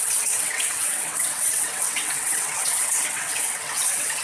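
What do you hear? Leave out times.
Heavy rain on a house roof, with streams of runoff pouring off the roof edge and splashing below.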